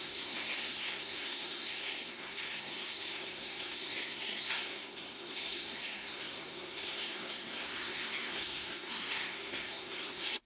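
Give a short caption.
Water running hard and steadily, as from a tap or shower.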